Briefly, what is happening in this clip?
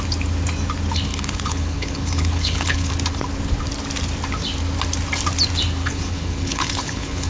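House sparrows splashing in a shallow bird bath: irregular small splashes and drips of water, over a steady low hum.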